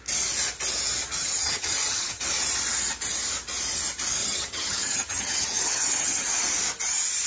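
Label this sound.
spray can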